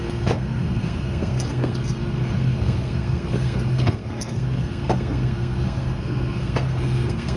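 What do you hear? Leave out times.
Automated stacker and production-line machinery running: a steady low hum with frequent irregular clicks and knocks throughout.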